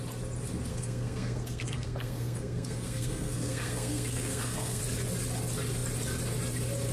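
Omelette sizzling in a frying pan as the egg mixture and diced fillings are stirred with a silicone spatula, a few light clicks of utensils early on giving way to a steady hiss from about two and a half seconds in. A low steady hum runs underneath.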